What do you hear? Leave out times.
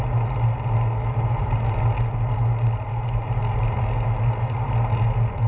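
Steady wind rumble and road vibration on a handlebar-mounted GoPro Hero 4's microphone while riding a bicycle at speed along a paved path. The noise is loud and low throughout.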